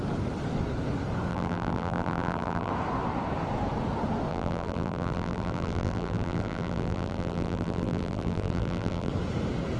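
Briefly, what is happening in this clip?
Steady rushing of strong wind and breaking surf, with wind buffeting the microphone.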